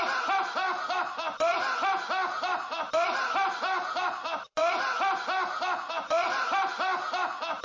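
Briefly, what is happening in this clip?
A man laughing hard and without pause, the same laugh repeating over and over in a loop.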